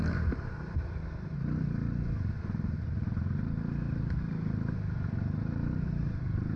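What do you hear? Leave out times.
Off-road dirt bike engine running at low, uneven revs while ridden over a rutted, muddy trail. Scattered knocks and clatter from the bike jolting over the ruts are heard throughout.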